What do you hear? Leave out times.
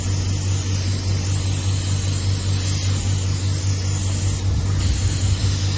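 Hydrofacial machine's oxygen spray handle running: a steady low mechanical hum from the machine's pump with an even hiss of air and mist from the airbrush-style nozzle.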